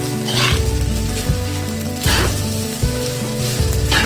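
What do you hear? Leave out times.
Fried rice sizzling in an aluminium wok as a spatula stirs and presses the clumped rice apart.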